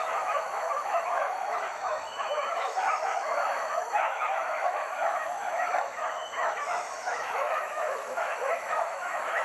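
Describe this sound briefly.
A pack of boar-hunting dogs barking without pause, several dogs at once so the barks overlap.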